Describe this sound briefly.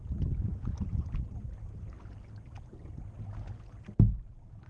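Kayak paddling on calm water: a steady low rumble with scattered paddle splashes and drips.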